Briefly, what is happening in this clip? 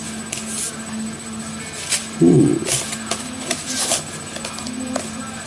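Cardboard software box being handled and opened by hand: scattered light rustles and clicks of packaging.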